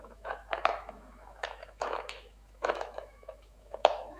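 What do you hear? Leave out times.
A plastic bottle and its screw cap handled and twisted open with gloved hands: a run of irregular crinkles, scrapes and clicks.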